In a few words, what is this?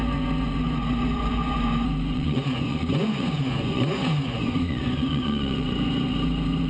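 car engine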